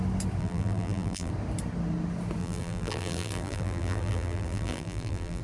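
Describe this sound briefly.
Handling noise.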